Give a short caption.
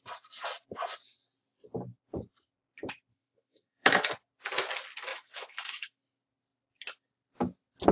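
Felt-tip marker drawing and writing on paper: a long run of short scratching strokes, broken by a few pauses, with a few dull knocks among them.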